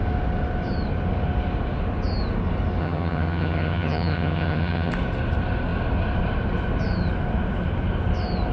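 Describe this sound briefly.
Steady low rumble of a large container ship's engines, heard from the shore as it comes into harbour.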